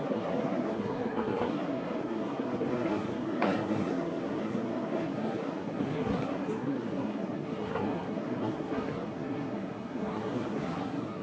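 Passenger train coach running at speed over a river bridge: a steady loud rumble of wheels on rails, with a few sharper clacks from rail joints.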